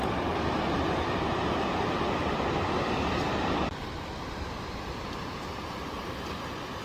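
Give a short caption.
Steady rush of a mountain creek cascading over rocks.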